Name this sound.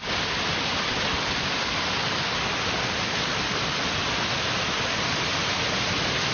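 waterfall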